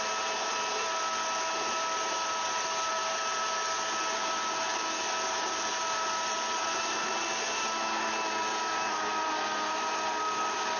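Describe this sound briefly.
Electric jet-drive unit running steadily at about half throttle, its brushless motor giving a steady whine over the churning rush of the water jet.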